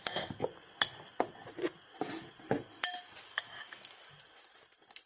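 Metal fork mashing banana in a glass bowl, with irregular clinks and taps of the fork against the glass. The taps thin out near the end.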